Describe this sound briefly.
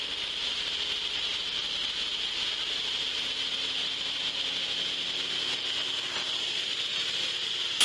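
Coffee huller machine running steadily as it husks dry coffee beans, with a constant mechanical hum and hiss.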